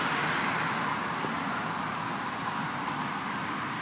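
Insects trilling steadily: one continuous high-pitched tone over a faint even hiss.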